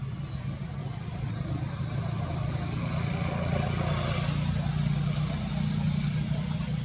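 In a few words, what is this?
engine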